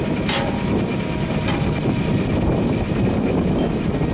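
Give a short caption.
Heavy vehicle engine idling steadily.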